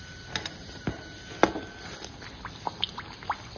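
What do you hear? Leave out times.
Kachoris deep-frying in hot oil in a kadai: a steady sizzle with scattered small pops and crackles.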